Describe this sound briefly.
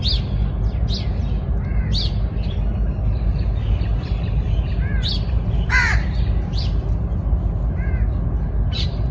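Several wild birds calling.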